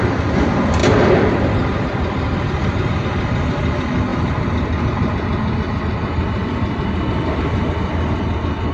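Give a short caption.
Diesel engines of tracked demolition excavators running steadily.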